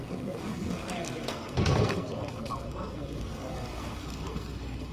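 Indistinct voices of people standing around outdoors, with a brief loud burst of noise about one and a half seconds in.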